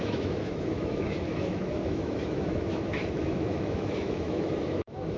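Steady low rushing and sizzling as a large iron kadhai of boondi fries in hot oil, being stirred with a perforated ladle. The sound cuts out for an instant near the end.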